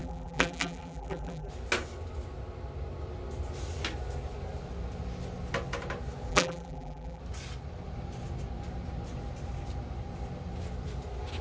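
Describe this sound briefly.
Rail-car toilet on an LIRR M3 train being flushed.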